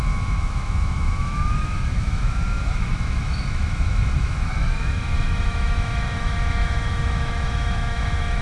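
Electric motor of a Skyhunter FPV plane whining under heavy wind rumble on the onboard microphone. The whine rises in pitch about one and a half seconds in and steps up again about four and a half seconds in as the throttle is opened.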